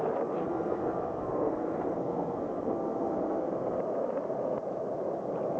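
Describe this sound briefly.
Skateboard wheels rolling on rough asphalt, a steady grinding rumble.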